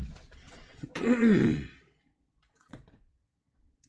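A person's short wordless vocal sound, about a second in, rising and then falling in pitch. A few light clicks follow.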